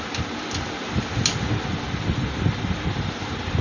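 A few light metallic clicks in the first second and a half as tools work the tappet adjuster on the valve rocker of a 125 Deluxe motorcycle's single-cylinder engine, over a low, uneven rumble on the microphone.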